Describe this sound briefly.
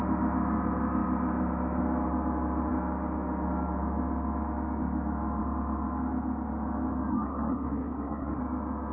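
Large Paiste Mercury planetary gong played with a felt mallet.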